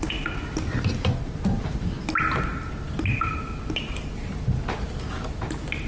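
A spoon stirring a watery slime mixture in a small glass bowl, clinking irregularly against the glass; several of the strikes ring briefly.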